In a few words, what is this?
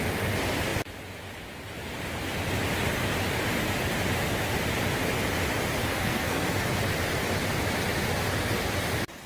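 stream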